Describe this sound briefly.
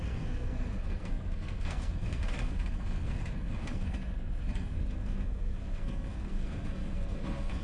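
Alexander Dennis Enviro400 double-decker bus heard from inside while running: a steady low engine and road drone with a thin steady tone that drifts slightly in pitch, and frequent rattles and knocks from the bus's fittings.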